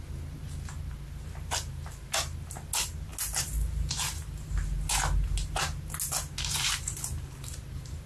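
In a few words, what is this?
slime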